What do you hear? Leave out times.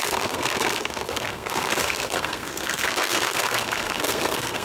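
Plastic poly mailer bag crinkling and crackling as it is handled and pulled open by hand, a dense run of small sharp crackles.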